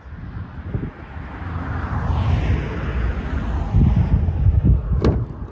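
A vehicle passing on the road, its tyre noise swelling and then fading, with wind buffeting the microphone. About four and a half seconds in, a sharp click as the car's door is unlatched and opened.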